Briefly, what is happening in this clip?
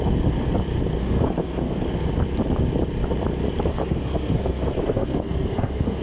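Motorcycle under way: engine running with wind buffeting the microphone and tyre noise on a wet road.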